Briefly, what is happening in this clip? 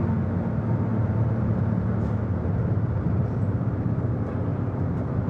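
Steady drone of a vehicle's engine and tyre noise heard from inside the cabin while driving, a low hum that drifts slightly in pitch.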